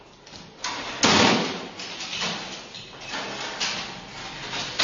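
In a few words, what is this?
smashing glass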